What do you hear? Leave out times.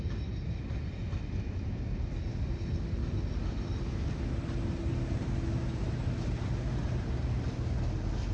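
A diesel-hauled train of passenger coaches rolling past at low speed, its wheels rumbling on the rails, with a steady low engine drone.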